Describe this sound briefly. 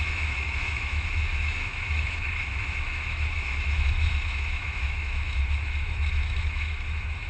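Steady driving noise of a car on a mountain road: deep low rumble of wind buffeting a microphone mounted on the outside of the vehicle, with tyre and engine noise underneath.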